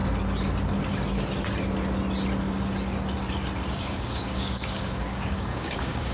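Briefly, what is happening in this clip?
Northwestern crows pecking at food in a ceramic dish: scattered sharp clicks of beak on ceramic, a few louder ones standing out, over a steady low hum.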